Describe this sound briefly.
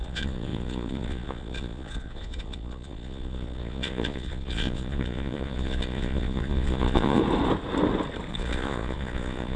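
YT Tues downhill mountain bike rolling down a dirt singletrail: tyres running over dirt and roots.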